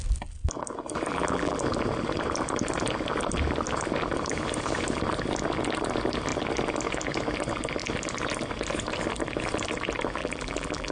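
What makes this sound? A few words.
boiling stew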